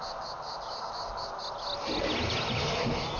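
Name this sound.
sliding door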